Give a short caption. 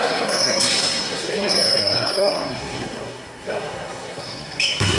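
Indistinct voices of people talking, echoing in a large indoor sports hall, with a few short high-pitched squeaks.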